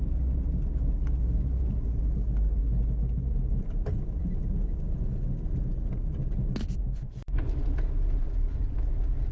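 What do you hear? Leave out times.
Off-road 4x4 driving slowly along a rough dirt trail: a steady low engine and drivetrain rumble, with scattered knocks and rattles from the body and tyres over rocks.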